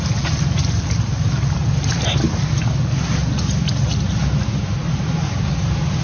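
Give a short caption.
Outdoor ambience: a steady low rumble under scattered small clicks and rustles, as macaques pick at and eat rambutans on the ground, with a faint steady high tone throughout.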